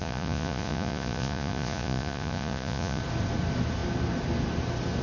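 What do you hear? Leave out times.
Battered Jack Salmon fillets frying in a commercial deep fryer: a steady sizzle of hot oil with a few faint pops, over the constant hum of the kitchen's exhaust hood fan.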